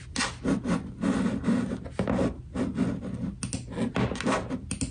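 Typing on a slim white computer keyboard: irregular key clicks and taps at an uneven pace, with some scratchy rubbing between the keystrokes.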